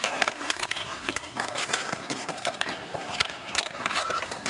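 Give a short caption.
Skateboard rolling on concrete, with repeated sharp clacks of the board's tail popping, the deck flipping and landing during flatground tricks.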